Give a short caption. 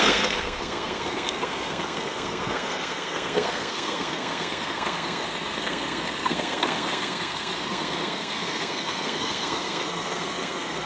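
Steady rush of a flowing river.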